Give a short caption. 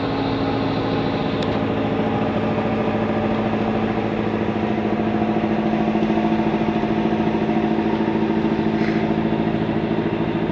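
Boat engine running steadily, a constant droning hum with a slight drift in pitch.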